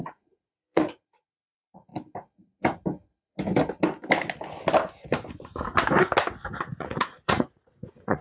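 Clear plastic jar being closed and handled: the screw lid going on, then knocks, taps and rubbing of the plastic in irregular bursts that become busier about three and a half seconds in as the jar is worked and lifted.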